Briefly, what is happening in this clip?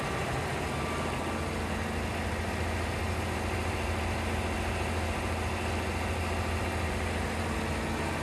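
Diesel engines running steadily inside a locomotive engine room, a loud continuous drone.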